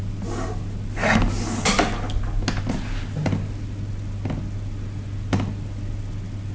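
Scattered light clicks, about half a dozen spaced a second or so apart, from fingertips tapping a smartphone's touchscreen as it lies on a wooden table.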